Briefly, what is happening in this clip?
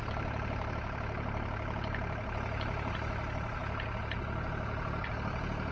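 Tractor diesel engine running loud and steady.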